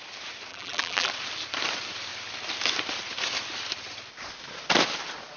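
Dry corn leaves and husks rustling and crackling as ears of corn are pulled off the stalks by hand, with one sharp snap about four and a half seconds in.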